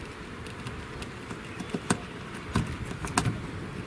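Scattered light clicks and knocks of a transducer cable's plug being pushed by hand through a tight hole in a fiberglass boat transom, the sharpest few in the second half.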